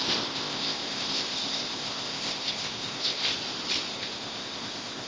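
Steady rushing hiss, with a few faint light clicks from a small handheld device being handled partway through.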